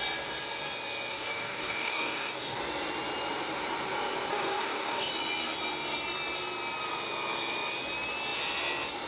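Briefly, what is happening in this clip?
RIDGID R45171 10-inch compact table saw running at full speed while its blade cuts through softwood boards. Several short cuts follow one another, and the blade's whine shifts as each piece goes through.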